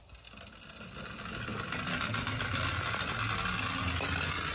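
Toy police car rolling along a wooden board, its small wheels and mechanism making a whirring rattle that grows steadily louder, then a sharp knock about four seconds in and a smaller one just after, before it stops suddenly.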